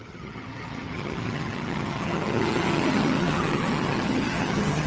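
Road traffic noise with a vehicle engine running, fading in over the first couple of seconds and then holding steady.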